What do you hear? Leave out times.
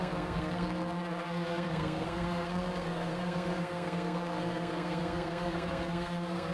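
Remote-controlled camera drone's motors and propellers heard from the onboard camera, running steadily in flight with a wavering hum.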